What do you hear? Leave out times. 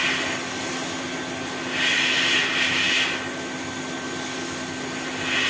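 Hot air rework gun blowing steadily on a laptop motherboard to heat solder, a steady hiss with a constant hum underneath.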